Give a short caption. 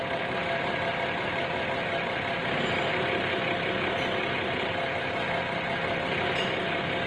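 Diesel fuel injection pump test bench running at a steady speed, driving a Bosch VE rotary injection pump: an even mechanical running sound with a few constant tones through it.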